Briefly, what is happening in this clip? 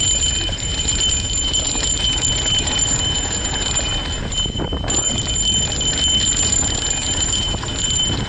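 Mountain bike riding fast down a dirt singletrack: wind buffeting the camera microphone and tyres rolling and rattling over the rough trail, with occasional knocks from bumps. A steady high whine sits over the noise.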